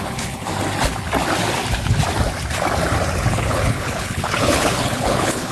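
Feet splashing through shallow sea water at the shoreline, under wind rumbling on the microphone.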